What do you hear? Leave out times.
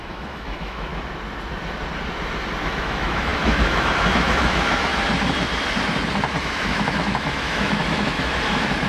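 Two coupled Class 365 electric multiple units running through at speed: a rising rush of wheels on rail with a rhythmic clatter of the bogies over rail joints.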